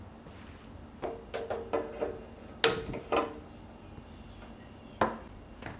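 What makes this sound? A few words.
gas lighter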